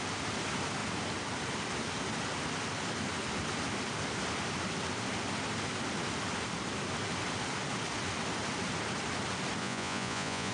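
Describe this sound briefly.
Mountain creek cascading over boulders in a narrow rock gorge: loud, steady rushing of whitewater.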